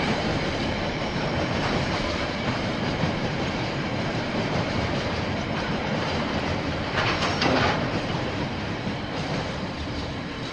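KiwiRail train passing on the line, its wheels clattering over the rails in a steady run. A brief, louder, sharper burst comes about seven seconds in, and the sound begins to fade near the end as the train moves away.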